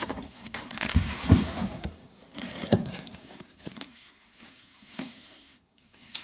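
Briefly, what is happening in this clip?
Plastic packaging wrap crinkling and rustling as it is pulled out of a cardboard carton, with a few sharp knocks.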